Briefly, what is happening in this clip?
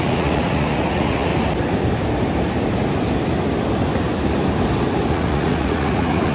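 Fast-flowing Ganga (Bhagirathi) river rushing, a steady dense wash of water noise.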